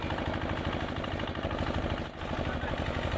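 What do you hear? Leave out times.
Single-cylinder diesel engine of a two-wheel walking tractor running with a rapid, even chugging beat as the tractor on cage wheels churns through wet concrete to mix it.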